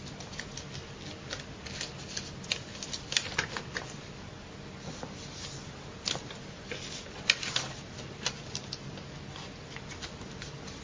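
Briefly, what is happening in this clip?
A sheet of paper being folded and creased by hand.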